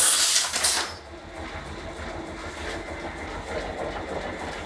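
A 1970 Heidelberg platen letterpress running with a steady rhythmic mechanical clatter, pulling a make-ready impression without ink. A loud hiss fills about the first second.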